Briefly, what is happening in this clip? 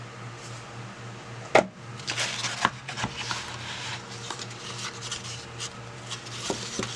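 A cardboard retail box being opened and handled: irregular scraping and rustling of cardboard and paper, with sharp taps and clicks as the box and its inner tray are handled, over a steady low hum.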